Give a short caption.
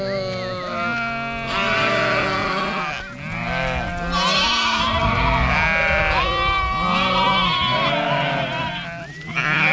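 A large flock of sheep and lambs bleating, many calls of different pitches overlapping without a break.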